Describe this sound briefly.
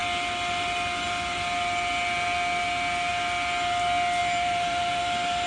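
Steady whining drone of factory machinery: one constant mid-pitched hum with several fainter higher tones above it.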